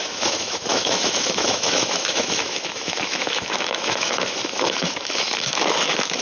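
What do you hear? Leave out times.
Hands rummaging through loose polystyrene packing peanuts in a cardboard shipping box.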